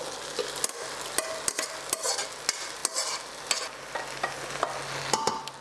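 A metal ladle and a wooden spoon scraping and knocking against steel cookware as chicken curry and cooked basmati rice are spooned into layers in a pot, with irregular clicks over a steady hiss.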